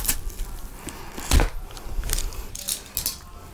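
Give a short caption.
A cardboard box being opened by hand: tape cut and torn, with paper rustling and several sharp knocks and clicks.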